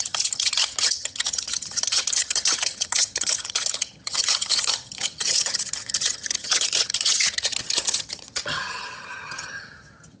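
Foil booster-pack wrapper crinkling and tearing as it is ripped open by hand: a dense run of sharp crackles that dies down about eight and a half seconds in.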